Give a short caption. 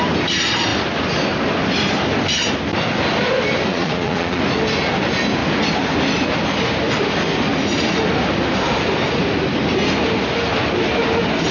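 A freight train's cars rolling past, with the steady rumble and clatter of steel wheels on the rails and brief high squeals from the wheels now and then.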